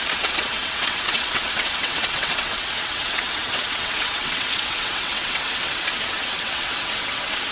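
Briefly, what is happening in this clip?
Ground beef and kidney beans sizzling steadily in a stainless-steel skillet, with scattered crackling pops.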